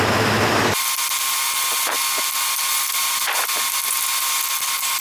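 A few faint clicks and light scrapes of a metal hard-drive caddy being pushed into a laptop's drive bay, over a steady faint hiss.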